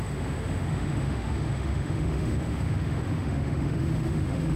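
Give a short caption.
Steady low machine rumble, with indistinct voices mixed in and a faint high whine throughout.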